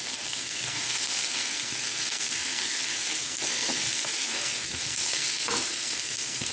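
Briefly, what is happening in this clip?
Halved Brussels sprouts and apple chunks sizzling in a nonstick frying pan as a spatula stirs and turns them, the pieces scraping and rustling across the pan.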